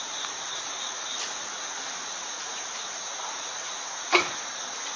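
Steady, high-pitched chorus of crickets, with a single brief knock a little past four seconds in.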